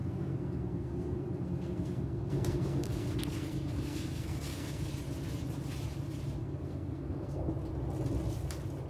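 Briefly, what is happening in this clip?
Steady running rumble heard inside a moving Swiss SBB panorama passenger coach.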